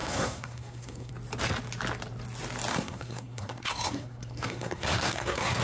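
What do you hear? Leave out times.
Spicy Funyuns being bitten and crunched close to the microphone.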